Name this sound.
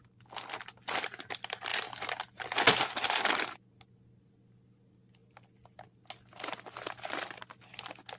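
chip bag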